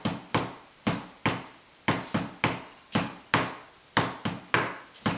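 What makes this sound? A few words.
drum mallets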